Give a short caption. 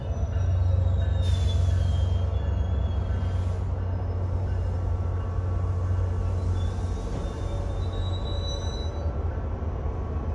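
SunRail diesel-hauled commuter train at the station platform: a steady low drone from the locomotive, with thin high squeals of steel wheels on the rails.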